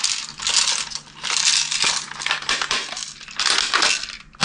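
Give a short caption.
Hard plastic toy guns being handled: irregular clicks, knocks and rattles as a toy submachine gun and a toy rifle are picked up and moved about.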